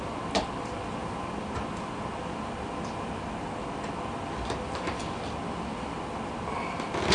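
Steady room hiss with a few small clicks from handling fly-tying tools at the vise, one sharper click about half a second in and fainter ticks around the middle.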